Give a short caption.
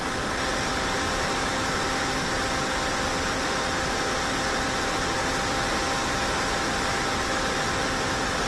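Onboard in-flight sound of a 900mm Popwing foam flying wing: wind rushing over the camera microphone with the electric motor and propeller whining. The whine shifts in pitch.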